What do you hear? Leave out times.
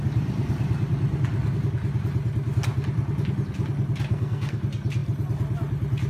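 Small motorcycle engine idling steadily close by, with a few sharp clacks over it.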